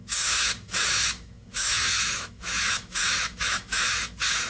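Airbrush spraying paint in a series of short hissing bursts as the trigger is pressed and released, about nine times, the bursts getting shorter toward the end, laying dark shading along a carved feather's quill.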